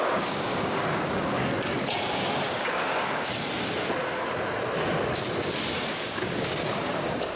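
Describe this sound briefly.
Skateboard wheels rolling on a smooth concrete floor and wooden ramps, a loud, steady rolling noise.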